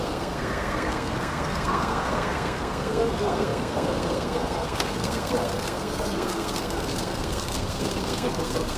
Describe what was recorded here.
Intermittent fountain at Place Hotel de Ville, Rue de l'Alzette. River Alzette flows under this street of the same name, maybe these fountains are a reminiscense on the hdden river. (Sony PCM D50)